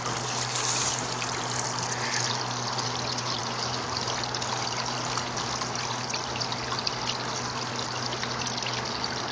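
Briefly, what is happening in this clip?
Steady trickling water running into a garden koi pond.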